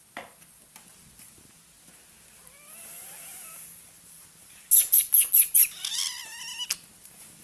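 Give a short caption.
Ocicat kittens mewing: one short call rises and falls, and a higher call falls away just after a fast run of about six loud, sharp clicks. Light tapping is heard earlier.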